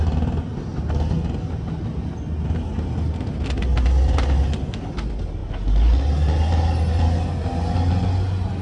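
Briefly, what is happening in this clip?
CAT D6R bulldozer's diesel engine running under working load.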